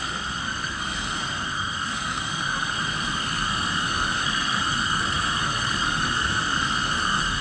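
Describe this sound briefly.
Small portable canister-gas radiant heater burning with a steady hiss and a faint whistle-like hum.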